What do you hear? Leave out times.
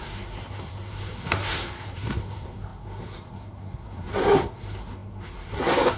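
Zipper on a Victorinox Altmont Active Compact backpack being pulled.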